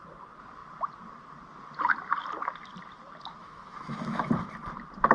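Light knocks and rattles of a paddle and gear against a plastic fishing kayak's hull: a short run of clicks about one and a half seconds in, then a louder cluster of knocks and thuds near the end.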